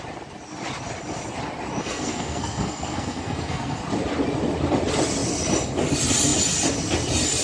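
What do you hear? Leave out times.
Passenger train running along the rails, heard from an open door, with high-pitched wheel squeal coming and going several times as it runs in toward a station platform.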